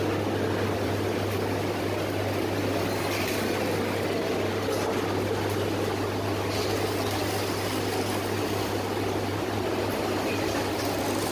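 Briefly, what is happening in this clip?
Several JUKI industrial sewing machines running: a steady low motor hum with a busy mechanical whirr, broken by occasional short clicks.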